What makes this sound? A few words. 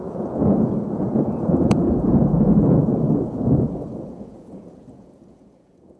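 rumble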